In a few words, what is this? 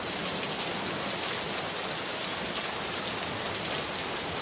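rain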